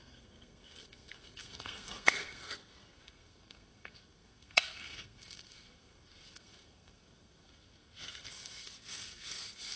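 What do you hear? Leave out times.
A rusty antique tobacco cutter, steel blade on a wooden base, being handled and turned over: about half a dozen sharp knocks and clicks of metal and wood, with rustling and scraping between them.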